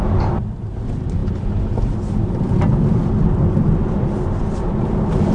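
Steady low road and tyre rumble inside the cabin of a moving Tesla Model 3 Performance, an electric car, so no engine note is heard. The noise dips briefly about half a second in.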